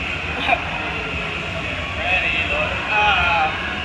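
Steady low rumble of a dark-ride vehicle moving along its track, with scattered voices of other riders in the background.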